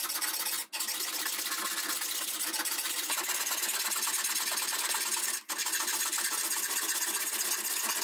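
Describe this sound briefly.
A hand file scraping back and forth along a rusty steel knife blade in quick, continuous strokes, taking the rust off the metal.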